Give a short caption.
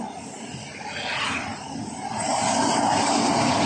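Heavy trucks passing close on a highway, with engine hum and tyre noise.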